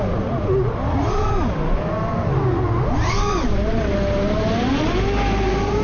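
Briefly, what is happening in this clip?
FPV quadcopter on prototype T-Motor 2505 1850 KV motors running on 6S, its motor and propeller whine rising and falling continuously with the throttle during agile low flying.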